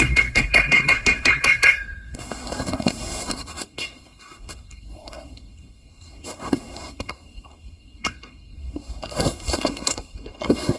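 Metal mesh tube bird feeder rattling and ringing in a rapid, even run of metallic clicks as it is handled and filled with seed from a scoop; this stops a little over one and a half seconds in. Then come quieter handling knocks and a few crunching footsteps in snow.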